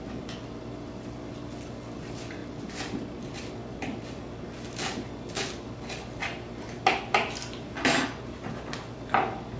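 A knife chopping cilantro: irregular sharp knocks, sparse early and coming thicker and louder in the second half.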